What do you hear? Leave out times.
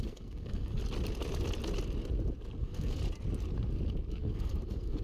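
Mountain bike running fast down a rocky gravel trail: a continuous clattering rattle of tyres and frame over loose stones, with wind buffeting the on-board camera microphone.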